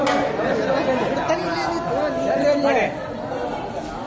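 Several men talking over one another, an indistinct chatter of voices in a large hall.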